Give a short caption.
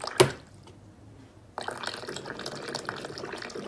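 Water running from a Midea water dispenser's tap as a cat paws the lever, in two spells.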